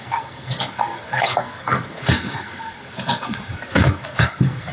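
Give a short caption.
Computer keyboard and mouse clicking: scattered, irregular taps.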